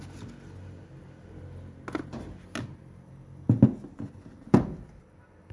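Several sharp knocks and thumps of objects being handled and set down on a desk, the two loudest about four and five seconds in, over a low steady hum.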